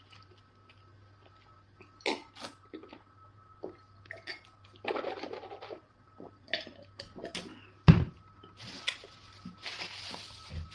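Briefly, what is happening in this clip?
Close-up mukbang eating sounds.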